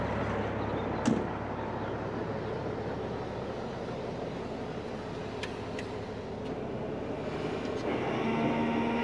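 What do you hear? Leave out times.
Heavy wrecker truck's diesel engine running steadily.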